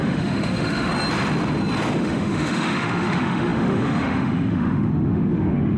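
Embraer Phenom 300 business jet's twin Pratt & Whitney Canada PW535 turbofans running as it rolls past and away. A steady rumble sits under a high whine, and the whine and hiss fade during the second half as the jet moves off.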